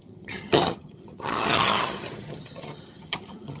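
A small aquarium with a plastic hood being handled on a wooden shelf. It knocks sharply about a second in, then scrapes for about a second as it is moved, and a light click follows near the end.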